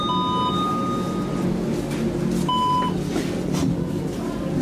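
KONE MiniSpace traction elevator's signal beeping while the car is in use: short beeps about two and a half seconds apart, with a longer steady tone held through the first second and a half. A steady low hum runs underneath.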